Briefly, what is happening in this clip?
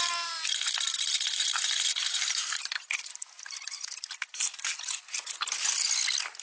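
Wet cement-and-sand mortar being scooped with a shovel and poured from buckets: irregular gritty scraping and sliding with sharp clicks.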